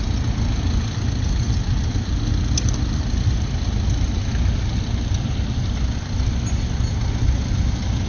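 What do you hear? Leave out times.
Ferguson tractor engine running steadily as it pulls a mounted plough through the soil.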